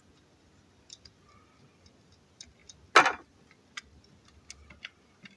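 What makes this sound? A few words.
screwdriver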